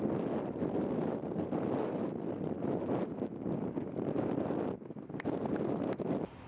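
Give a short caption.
Wind buffeting the camera microphone: a loud, unsteady rushing noise.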